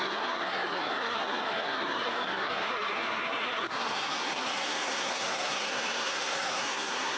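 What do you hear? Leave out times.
Waterfall in flood, a swollen river of brown water pouring over rocks: a loud, steady rush of falling water.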